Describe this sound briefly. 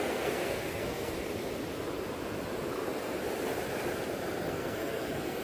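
Shallow sea surf washing in and out over the beach: a steady rush of water.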